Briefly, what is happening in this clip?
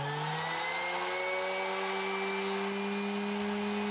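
Singer 286K sewing machine's electric motor, off the machine, running smoothly on its foot pedal. It holds a steady hum at full speed.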